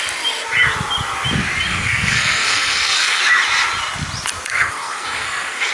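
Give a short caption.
Scattered short bird calls and chirps over a faint open-air hiss.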